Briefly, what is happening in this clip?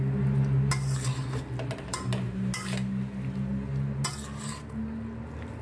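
Dishes, pots and cutlery clinking and knocking against each other in repeated sharp clacks.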